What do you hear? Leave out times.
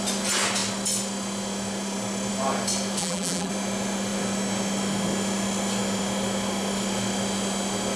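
Steady workshop machine hum with a constant low drone.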